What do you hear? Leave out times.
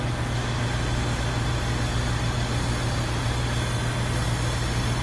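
Steady machinery noise in a power plant's equipment hall: an even, loud rush with a constant low hum under it.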